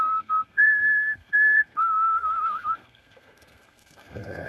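A person whistling with the lips to call dogs: a run of short level notes, then two longer, higher notes, then one long warbling note that stops about three seconds in.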